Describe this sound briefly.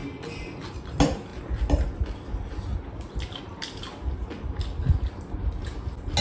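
Eating at a table: scattered light clinks of a metal spoon and fingers against glass bowls and plates, with chewing between, a few clinks sharper than the rest.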